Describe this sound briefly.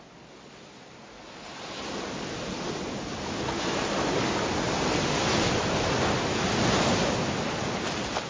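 Ocean surf.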